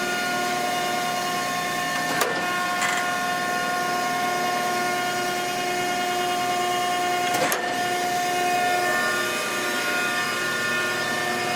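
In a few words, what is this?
surface grinder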